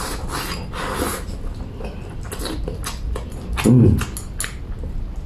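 Close-up eating sounds: chopsticks scraping rice and chopped green chili from a bowl into the mouth, then chewing and mouth smacks. A short low hum from the eater about three and a half seconds in is the loudest sound.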